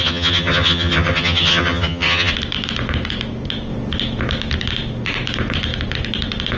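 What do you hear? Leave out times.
Mode 80 mechanical keyboard with lubed Holy Boba franken switches, an FR4 plate and GMK Rudy keycaps, typed on quickly and steadily: a continuous stream of key clacks with a few brief pauses.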